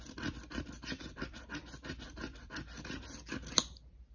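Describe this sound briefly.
A dog tag scraped rapidly back and forth across a lottery scratch ticket, rubbing off a stubborn scratch-off coating in quick strokes.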